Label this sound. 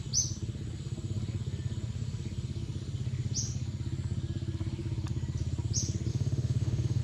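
bird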